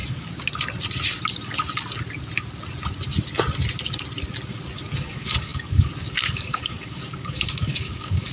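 Water splashing and dripping in many small, irregular splashes over a steady low rumble.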